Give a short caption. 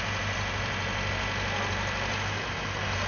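Heavy truck's diesel engine idling steadily, a constant low hum with no change in speed.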